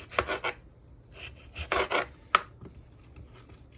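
Kitchen knife slicing through peeled squash on a plastic cutting board: two short groups of cutting strokes in the first two seconds, then one sharp tap of the blade on the board about two and a half seconds in, followed by faint small knocks.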